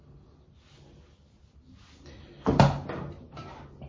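Handling of a hair curling iron: one sharp plastic knock about two-thirds of the way in, then a few lighter clicks and rustles as the iron is picked up and clamped onto a strand of hair.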